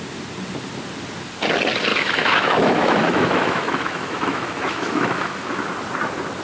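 Thunder breaking suddenly about one and a half seconds in, then rolling on and slowly fading, over the steady noise of rain.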